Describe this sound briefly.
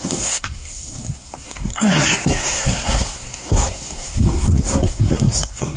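Handling noises as a padded seat lid is moved and opened over a shower tray: a string of irregular knocks and low thumps, with a few short wordless voice sounds from the person doing it.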